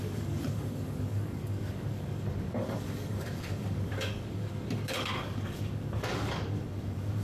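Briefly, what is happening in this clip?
Irregular knocks and clatter of a ladle and hands against stainless-steel food pans at a pizza prep counter, over a steady low hum.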